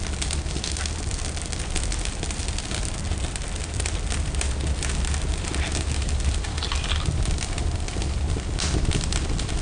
Content warning
Recorded using the Zoom H1N, Record the sound of burning leaves.
No edit.
ambience, ambient, binaural, burning, field-recording, stereo